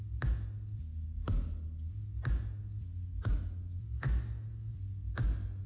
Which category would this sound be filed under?
Sound effects > Natural elements and explosions